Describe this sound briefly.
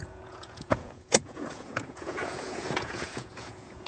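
A series of scattered sharp knocks and clicks.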